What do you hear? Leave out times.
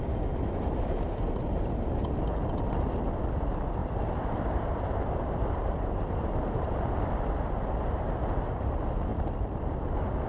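Steady rush of airflow over a hang glider in flight, buffeting the wing-mounted camera's microphone.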